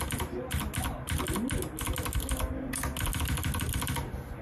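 Typing on a computer keyboard: quick runs of keystrokes with short pauses between them, stopping about four seconds in.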